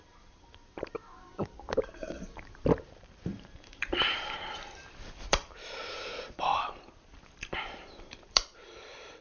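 Close-up eating sounds of a person eating rice and chicken by hand: chewing, wet mouth clicks and lip smacks, with a few breathy stretches in the middle.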